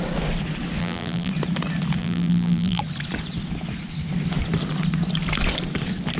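Small splashes and drips of water as a bream is let go by hand at the water's edge, over birds chirping with many short, high, falling calls and a steady low hum.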